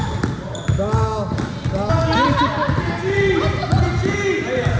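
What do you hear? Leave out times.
A basketball bouncing and dribbling on a hardwood-style gym floor, a string of sharp thumps.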